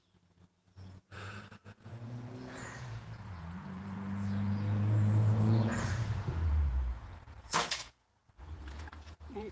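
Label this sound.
air rifle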